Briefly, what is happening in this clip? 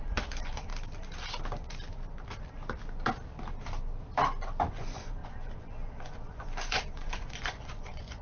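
Irregular clicks, taps and crinkles of shrink-wrapped trading-card boxes being handled and set down, with scattered sharper clicks.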